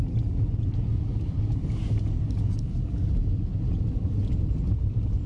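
Car driving over a rutted snowy road, heard from inside the cabin: a loud, steady low rumble of engine and tyres, with a few short knocks from bumps near the start and about one and a half seconds in.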